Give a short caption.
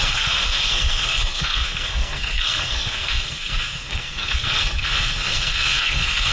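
Skis sliding and scraping over snow, a steady hiss, with wind buffeting the camera microphone as a low rumble and a few sharper bumps along the way.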